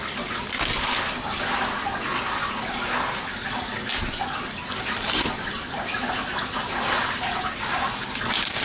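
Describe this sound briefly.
Water running steadily from a tap while something is washed by hand under it, with irregular splashes and knocks.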